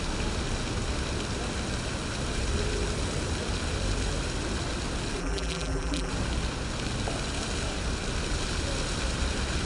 Sur les escaliers de la place Pradel démarrage du jet d'eau de la fontaine sculpture. Les passants.